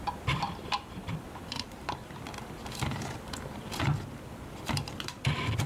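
Irregular light clicks and taps as a black ABS plastic closet flange is handled and turned over in the hand, knocking now and then against the bench.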